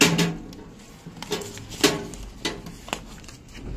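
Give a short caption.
Paper forms being pushed through the slot of a wall-mounted document drop box: paper rustling with a series of sharp knocks and clicks from the box and its flap.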